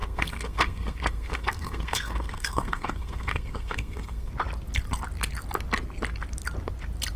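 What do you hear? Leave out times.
Close-miked chewing and mouth sounds of eating king crab meat with Alfredo sauce: many quick, irregular clicks throughout, over a low steady hum.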